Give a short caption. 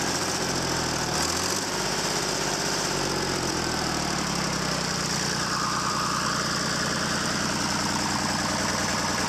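Deutz F3L912 three-cylinder air-cooled diesel engine running, its note shifting up and down a couple of times.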